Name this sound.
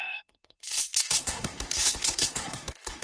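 gunfire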